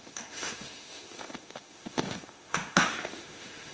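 Metal crutches and a bare foot thudding on a rug-covered floor as someone walks on crutches: a handful of soft knocks, the loudest about three seconds in.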